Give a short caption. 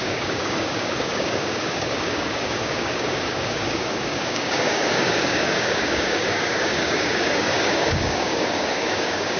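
Shallow rocky stream running steadily over stones.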